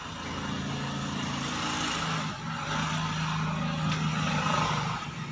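A motor vehicle engine running with a steady low hum that grows louder toward the end.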